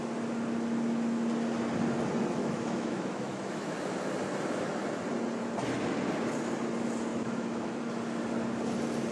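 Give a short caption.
5000-tonne hydraulic forging press working a red-hot forging.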